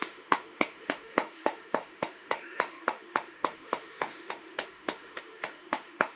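An even run of sharp taps, about three and a half a second, keeping a steady beat throughout.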